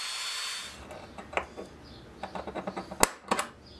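Handheld belt file sander grinding the end of a steel chainstay tube, a steady hiss with a high whine that stops about a second in. Then a run of short clicks and knocks, the loudest a sharp click about three seconds in.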